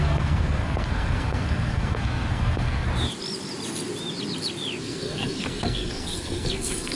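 Low rumble of street traffic as a car drives past, with a few faint ticks. It cuts off abruptly about three seconds in, giving way to many birds chirping among trees, with a single sharp click about six seconds in.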